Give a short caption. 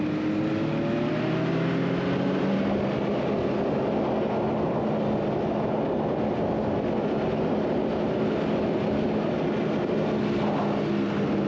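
Snowmobile engine running under way.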